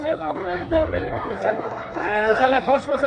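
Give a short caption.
People talking at once.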